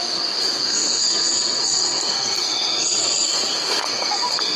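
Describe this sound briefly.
Steady, high-pitched drone of an insect chorus.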